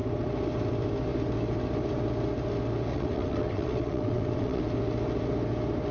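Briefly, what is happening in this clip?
Inside the cab of a T class diesel-electric locomotive on the move: the diesel engine running steadily under load, with a steady whine over it that drifts slightly in pitch, and the running noise of wheels on track.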